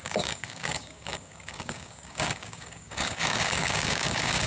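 Thin clear plastic bag crinkling as a spinning reel is handled inside it. A few faint light clicks come first, then steady crinkling starts about three seconds in.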